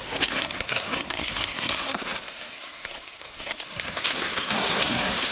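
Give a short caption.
Loose shale and gravel crunching and scraping, with small knocks and rustles, as a fallen enduro dirt bike is handled on a steep slope. No engine is running.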